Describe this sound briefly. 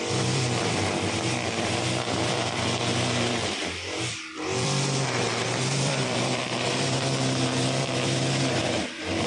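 Honda GX35 four-stroke engine on a brush cutter running at high speed while the cutting head slices through grass. The engine speed dips briefly several times along the way.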